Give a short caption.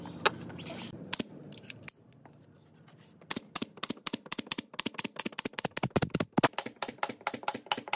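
Wooden boards clacking as they are laid and knocked into place on the floor frame, over a low hum.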